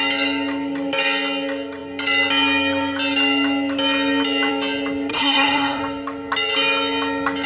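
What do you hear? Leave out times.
Several church bells mounted on low outdoor frames, rung by hand together in a continuous festive peal.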